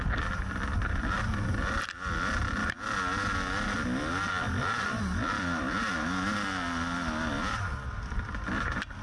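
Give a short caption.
Kawasaki KDX 220 two-stroke dirt bike engine under way on a trail, its revs rising and falling as the rider works the throttle.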